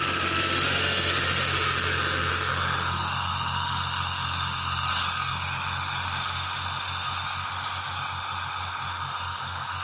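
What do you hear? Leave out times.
Fiat tractor's diesel engine running steadily while pulling a cultivator through the field, loudest as it passes close and slowly fading as it drives away.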